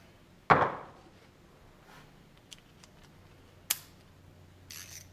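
Metal tool clinks from a socket and crow's foot being swapped on a torque wrench's square drive: one loud clank about half a second in, a sharp click about three and a half seconds in, and a few light clicks and a brief rustle near the end.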